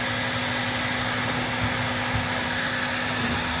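Heat gun running steadily, its fan blowing with a constant whir and a low hum; the heating element is hot again after the repair.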